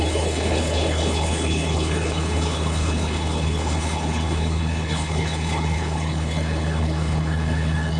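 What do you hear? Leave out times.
Bobcat MT85 mini track loader's diesel engine running steadily with a deep, even hum while the loader drives with a loaded bucket.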